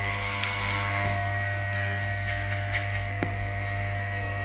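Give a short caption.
Wahl Magic Clip cordless hair clipper running with a steady electric buzz as it cuts short hair on the side of the head in a fade.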